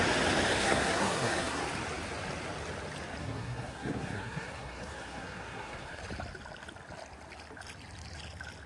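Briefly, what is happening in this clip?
A BMW hatchback pushing through deep floodwater.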